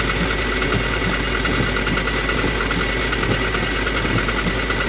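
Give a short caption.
Toyota Dyna 130 HT truck engine idling steadily, heard from inside the cab.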